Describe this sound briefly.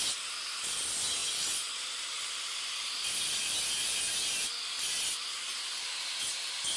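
Handheld angle grinder's abrasive disc grinding the edge of a leaf-spring steel knife blank: a continuous, harsh hiss over a faint motor whine, its loudness dipping briefly now and then.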